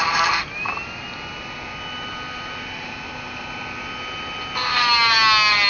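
Dremel rotary tool with a sharpening stone grinding a saw-chain cutter tooth that a rock has damaged. About half a second in, the stone comes off the tooth and the tool whines freely at a steady high pitch. Near the end it bites again, with grinding and a whine that slowly drops in pitch under load.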